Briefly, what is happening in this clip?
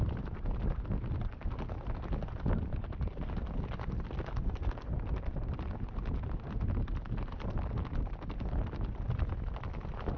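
Constant rumble of wind and motion buffeting an action camera's microphone on a running horse, mixed with irregular hoofbeats from it and the other horses running close by on a dirt trail.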